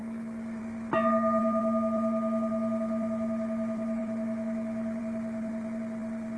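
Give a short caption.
Large singing bowl struck with a wooden striker: the ring of an earlier strike fades slowly.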